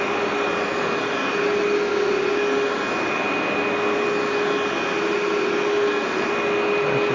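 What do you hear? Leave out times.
Workhorse upright vacuum cleaner running steadily as it is pushed back and forth over low-level loop commercial carpet, a constant motor note with a high whine over the rush of air, drawing fine dust out of the carpet.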